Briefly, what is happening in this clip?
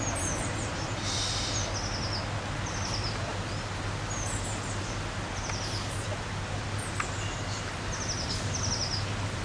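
Small songbirds chirping repeatedly in short high calls over a steady low hum of outdoor background noise.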